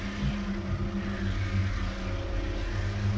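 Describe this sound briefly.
Handheld rotary grinder with a small cutting disc running and cutting into concrete: a steady grinding whine over a low motor hum.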